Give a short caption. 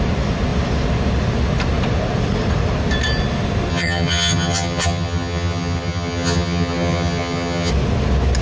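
Steady low background rumble with scattered sharp clicks and knocks of tools and metal parts as the engine's cam phasers and timing gears are worked on by hand.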